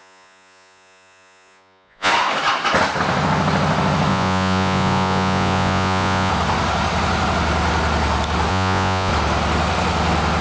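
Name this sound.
motorcycle engine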